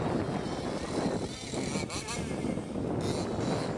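Electric RC monster truck driving hard across grass, its motor whining up and down in pitch. Wind rumbles on the microphone underneath, and there are bursts of hiss as the tyres throw up dirt.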